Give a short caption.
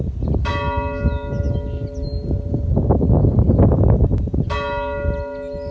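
A church bell in a village church tower tolling.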